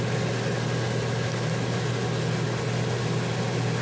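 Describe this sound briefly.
A steady low hum under a constant hiss, with no change in level.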